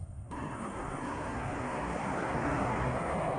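Distant vehicle noise outdoors: a steady rush that starts suddenly under half a second in, then slowly grows louder.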